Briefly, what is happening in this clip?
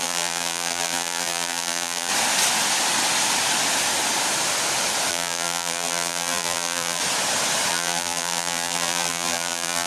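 A swollen river rushing over rocks.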